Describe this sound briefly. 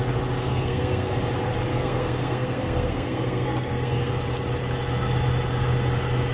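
Mobile truck cranes' diesel engines running steadily while hoisting a steel beam: a constant hum.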